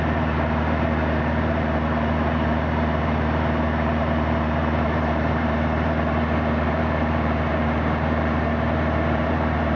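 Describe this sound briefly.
Van's RV-7 light aircraft's piston engine and propeller droning steadily at an even pitch in cruise flight, heard inside the cockpit.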